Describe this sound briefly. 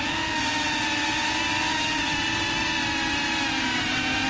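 FPV racing drone's brushless motors and propellers whining, picked up by the onboard GoPro during flight.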